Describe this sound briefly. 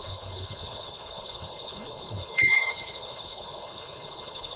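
Evening outdoor ambience of insects singing steadily, with a few short bird calls.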